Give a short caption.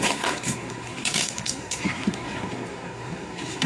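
Dry wooden stick being snapped and broken into pieces by hand: a string of sharp, irregular cracks and splintering snaps.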